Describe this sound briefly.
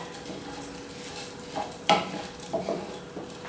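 Wooden spatula stirring and scraping uncooked arborio rice around a non-stick pan, the grains rustling.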